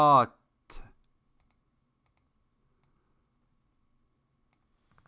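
A man's voice ends a word at the start, then a single sharp mouse click about a second in and a few faint clicks near the end, with near silence between.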